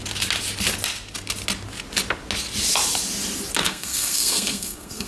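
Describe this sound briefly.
A sheet of paper being handled, folded in half lengthwise and creased flat with the fingers: irregular rustling and sliding with many sharp crinkles and crackles.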